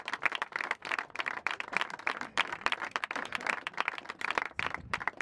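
Small audience applauding, many hands clapping at once and thinning a little near the end.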